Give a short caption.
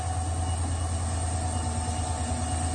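Bangladesh Railway diesel locomotive pulling an intercity express train of passenger coaches past.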